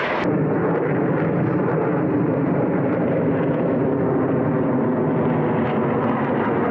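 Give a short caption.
Jet engines of USAF Thunderbirds F-16 Fighting Falcons running loud overhead during an aerobatic display.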